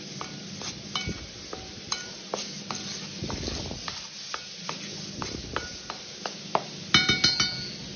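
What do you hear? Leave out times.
A metal spoon stirring flour and baking powder in a stainless steel bowl: soft scraping with many small clinks against the bowl.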